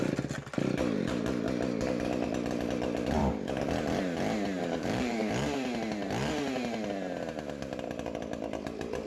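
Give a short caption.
Modified Husqvarna 445 X-Torq two-stroke chainsaw.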